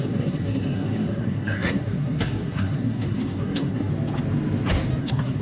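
Metal kitchen utensils clinking and tapping against bowls and a pot, a wire strainer and a spoon working battered shrimp, in scattered short clicks with a louder knock about four and a half seconds in. A steady low hum runs underneath.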